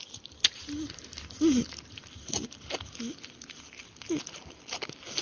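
A porcupine eating peanuts, with crunching clicks of chewing and several short, low mumbling notes that waver up and down.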